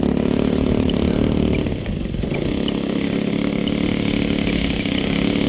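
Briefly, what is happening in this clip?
YS 120 glow engine of an RC aerobatic plane running through a straight pipe, growing steadily louder as the plane comes closer, with brief dips in throttle.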